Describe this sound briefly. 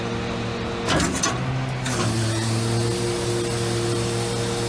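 Hino rollback truck's hydraulic system running steadily while the underbody wheel-lift cylinder moves.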